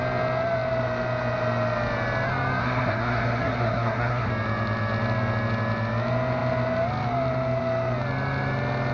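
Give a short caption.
Quadcopter motors and propellers whining in flight, picked up by a camera mounted on the airframe, with a low rumble underneath.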